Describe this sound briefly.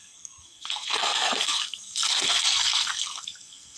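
A hooked kalbasu (black rohu) thrashing and splashing at the lake surface as it is drawn in and lifted out of the water: two bursts of splashing.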